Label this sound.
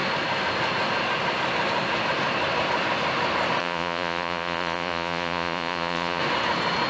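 model train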